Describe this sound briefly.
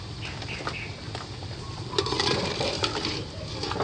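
A wire strainer scraping and clinking in a pot of hot water as boiled eggs are scooped out.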